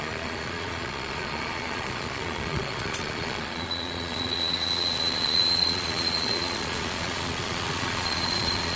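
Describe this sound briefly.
Steady running noise of factory machinery.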